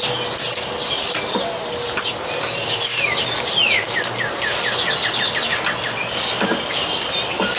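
A songbird singing: a couple of falling whistled notes about three seconds in, then a quick run of short falling notes, about six a second. A few light knocks and taps sound as well, two of them near the end.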